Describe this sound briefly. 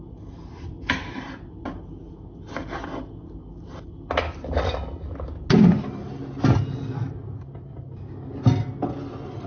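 Kitchen handling sounds.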